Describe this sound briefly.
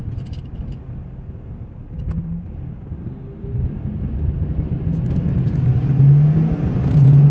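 Engine and road rumble of a car heard from inside its cabin while driving.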